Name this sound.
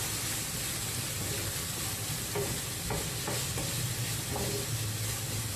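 stir-frying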